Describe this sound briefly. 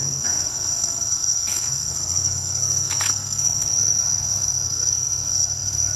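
Insects singing in a steady, continuous high-pitched chorus.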